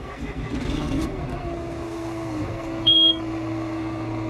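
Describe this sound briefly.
John Deere tractor's diesel engine started from inside the cab.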